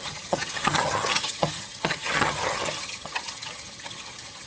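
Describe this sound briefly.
Dried yellow corn kernels frying in oil in an aluminium pot, stirred with a wooden spoon: the kernels rattle and scrape over a steady sizzle, with sharp knocks.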